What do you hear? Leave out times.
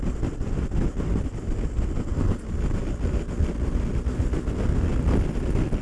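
Wind rushing over the microphone of a BMW R1250 GS motorcycle under way, with the bike's boxer-twin engine running steadily underneath.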